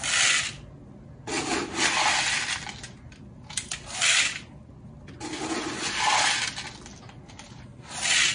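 Small plastic pieces scooped by cup from one plastic bucket and poured into another hanging bucket. There are about five short rattling pours, roughly one every two seconds, with quiet scooping between them.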